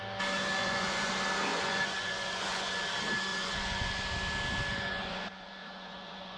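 Pressure washer spraying: a loud, steady hiss of the water jet that starts about half a second in and cuts off suddenly about a second and a half before the end, over a steady hum from the washer's motor.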